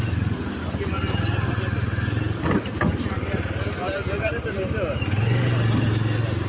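Motorcycle engine running steadily at low revs while moving slowly in stop-and-go traffic. People's voices are in the background, and there are a couple of sharp knocks about two and a half seconds in.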